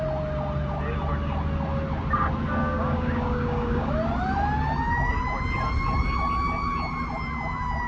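Fire engine siren sounding while the truck runs: a long wail falls slowly, then winds back up about halfway through and holds high before easing down. A faster warbling siren tone and the truck's low engine rumble run underneath.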